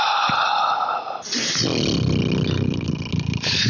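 A man's long, breathy sigh close to the microphone, then a low, drawn-out voiced groan as he ponders the question.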